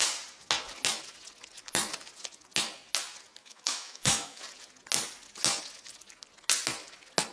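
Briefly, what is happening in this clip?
Bubble wrap being popped by hand, one bubble at a time.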